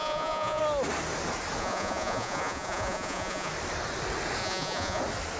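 Pressure-washer wand spraying water against plastic wheelie bins: a steady hissing spray. Near the start a man's voice calls out a drawn-out "oh" for about a second and a half over the spray.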